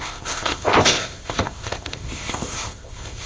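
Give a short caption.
Hens clucking, with scattered clicks and knocks from hand work.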